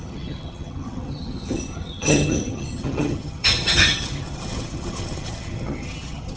8m2stereo's favorite hangout hallmackenreuther - cologne, bruesseler platz, hallmackenreuther, noon
mittagszeit im temporär musikalsich stillen und fenster offenen hallmackenreuther, geschirr und gespräche
soundmap nrw - social ambiences - sound in public spaces - in & outdoor nearfield recordings
26 June 2008